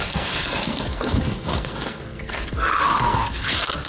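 Gloved hands rummaging through dry leaves, pine needles and rotted debris inside a fiberglass boat's hatch: rustling and crackling with scattered small knocks, and a louder rasping sound about three seconds in.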